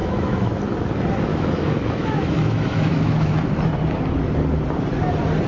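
Street traffic: a steady hum of motorbike and car engines passing on the road.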